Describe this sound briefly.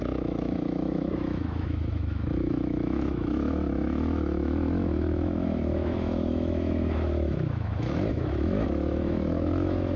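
2007 Suzuki RM-Z450 four-stroke single-cylinder motocross engine being raced, its revs rising and falling over and over as the throttle is opened and chopped, with knocks and rattles from the bike over the rough dirt.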